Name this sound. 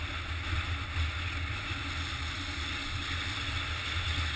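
wind noise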